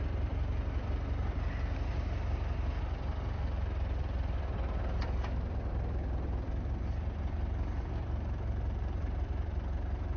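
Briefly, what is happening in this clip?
Tractor engine running steadily as its front loader works a felled log.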